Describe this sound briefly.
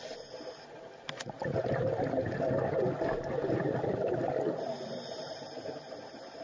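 Scuba regulator breathing heard underwater: a quiet hissing inhalation.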